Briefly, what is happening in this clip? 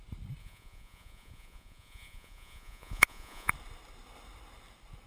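Steady hiss of sliding down a groomed ski slope on packed snow, with a few sharp clicks and knocks. The scraping grows louder and rougher.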